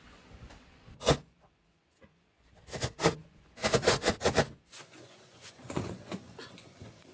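Knocks and clatter from mounting work on a plywood wall: a single knock, then a cluster of sharp knocks and a fast run of about five more. These are followed by scraping and scattered clicks as a pleated filter canister is seated and clamped onto a dust collector's drum.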